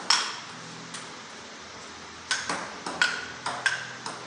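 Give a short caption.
Table tennis rally.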